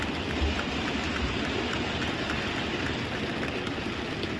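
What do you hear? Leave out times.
OO gauge model trains running on the layout: a steady rumbling hiss of wheels on track and running gear.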